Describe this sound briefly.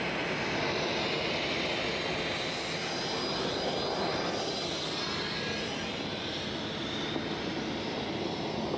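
Steady jet engine roar.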